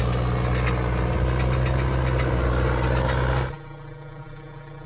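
Mahindra Arjun combine harvester's diesel engine running loud and steady as the machine wades through floodwater. A little under four seconds in, the sound cuts abruptly to a much quieter steady hum.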